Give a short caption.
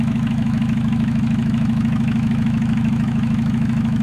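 Volkswagen 1.6 four-cylinder diesel engine idling steadily while run out of the car, with a clattering diesel beat.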